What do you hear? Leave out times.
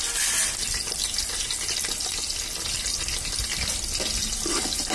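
Freshly added sliced onions sizzling in hot oil in a large metal pot, a steady hiss.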